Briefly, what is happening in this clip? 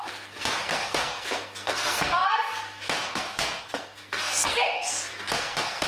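Boxing gloves and a shin kick smacking Thai pads in repeated jab, jab, cross, roundhouse combinations: clusters of sharp slaps, with short voice calls between the strikes.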